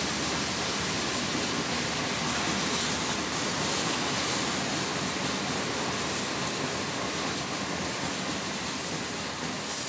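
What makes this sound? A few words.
freight train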